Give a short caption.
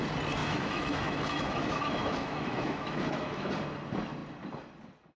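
Passenger train pulling out of the station, its cars rolling away on the track with scattered wheel clicks over a steady low drone.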